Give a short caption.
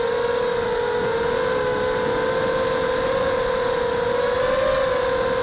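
Brushless motors and 5x3 propellers of an FPV quadcopter (SunnySky X2204 2300KV motors) whining steadily in flight, picked up by the onboard camera.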